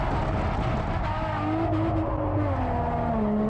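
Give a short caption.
Nissan 350Z drift car heard from inside the cabin mid-drift: the engine running hard at high revs.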